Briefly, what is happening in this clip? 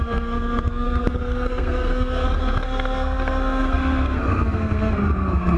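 Onboard sound of a 125cc two-stroke TaG racing kart engine at race pace.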